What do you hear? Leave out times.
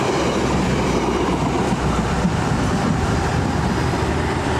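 A level-crossing alarm rings with two alternating tones over the low running of a diesel locomotive engine.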